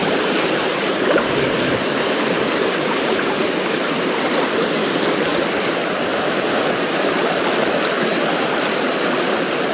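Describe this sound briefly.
Shallow river water rushing steadily over rocks, heard up close.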